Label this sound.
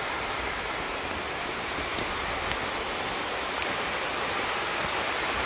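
waterfall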